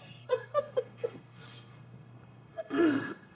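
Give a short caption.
Laughter: a few loud bursts of laughing.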